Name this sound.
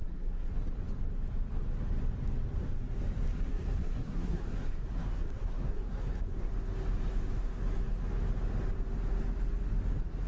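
truck engine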